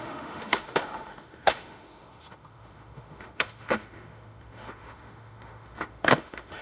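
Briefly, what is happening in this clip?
Skateboard rolling on concrete, with a dozen or so sharp clacks from the board's tail popping and the board landing during tricks.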